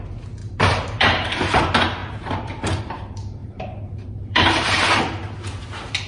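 Hand tools being picked up and handled: a few short knocks and scrapes in the first three seconds, then a longer rustling clatter about four and a half seconds in.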